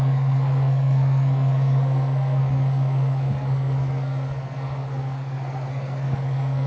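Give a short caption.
A steady low hum that swells and fades slowly.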